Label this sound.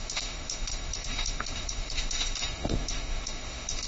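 computer mouse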